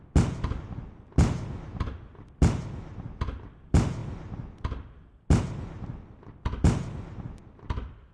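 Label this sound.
fireworks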